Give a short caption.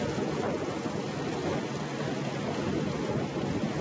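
Steady rumbling drone of an icebreaking tug under way through sea ice: engine noise and the hull pushing through the ice, with a constant low hum underneath.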